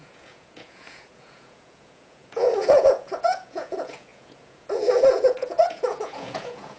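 Baby laughing hard in two bursts, the first about two and a half seconds in and the second about four and a half seconds in, with a quiet pause before them.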